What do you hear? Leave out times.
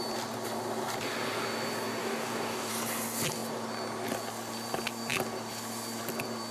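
Vacuum cleaner running steadily with its crevice nozzle held to a bagless dust cup, sucking out the collected debris, which rattles and clicks sharply through the nozzle.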